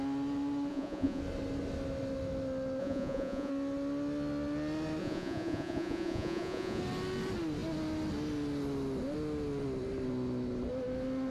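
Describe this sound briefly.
Kawasaki ZX-10R's inline-four engine under way.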